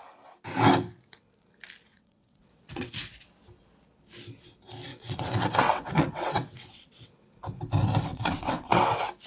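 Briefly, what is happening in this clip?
Cleaver cutting raw bone-in chicken into small pieces on a wooden cutting board: irregular rasping, sawing strokes through skin and bone, with a few sharp chops and knocks of the blade on the board.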